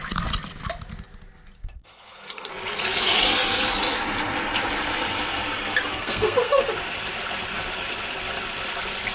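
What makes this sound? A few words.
frying oil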